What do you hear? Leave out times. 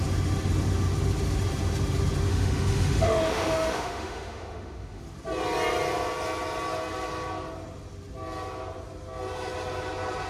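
Diesel freight train led by a GE C40-8 locomotive.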